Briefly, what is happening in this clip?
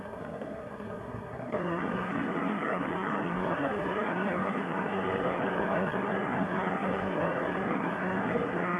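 Paramotor engine and propeller droning steadily in flight.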